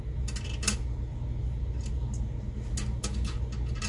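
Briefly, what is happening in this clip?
Small steel washers and a bolt clinking against each other and the bench top as they are picked up and put onto the bolt: a scatter of light metal clicks over a low steady hum.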